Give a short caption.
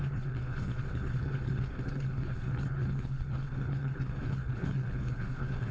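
Car being driven, heard from inside the cabin: a steady low drone of engine and road noise.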